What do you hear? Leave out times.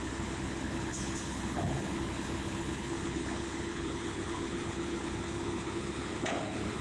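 Tracked excavator's engine running steadily under hydraulic load as it lifts steel sheet piles.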